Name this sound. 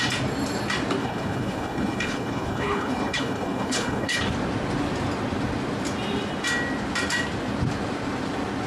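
vehicle horn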